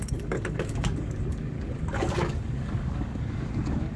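Water splashing in a bass boat's livewell as a bass is grabbed by hand and lifted out, with a few sharp knocks early on and a louder splash about two seconds in. Steady wind rumble sits on the microphone underneath.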